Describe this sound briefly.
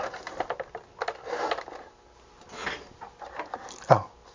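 Handling noise from the plastic case of a Sony TFM-7350W portable radio being fitted back together: many irregular clicks and knocks.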